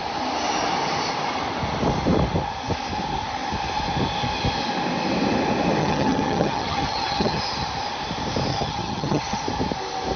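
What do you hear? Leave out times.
JR Freight EF210 electric locomotive hauling a container freight train through at speed.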